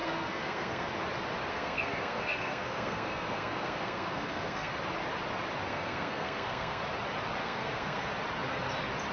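Steady, even rushing of a waterfall's falling water, with a few faint bird chirps about one and a half seconds in and again near the end.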